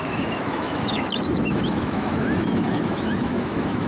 Kirkby Stephen, UK - Lapwings and Skylarks
Sunny mid-May afternoon on Smardale Fell. Handheld Telinga into SD MixPre 10T.
North West England, England, United Kingdom, 18 May, ~16:00